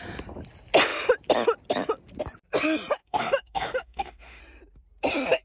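A woman in a hard, uncontrollable coughing fit: a rapid run of over a dozen harsh, hacking coughs starting about half a second in. Something is caught in her throat, and she can hardly breathe.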